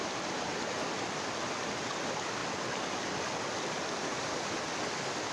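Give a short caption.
Mountain stream rushing over a rocky bed: a steady, unbroken rush of water.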